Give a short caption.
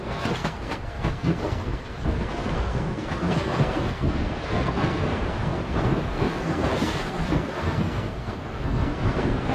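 Strong wind buffeting the microphone in gusts: a loud, low rumble that rises and falls unevenly.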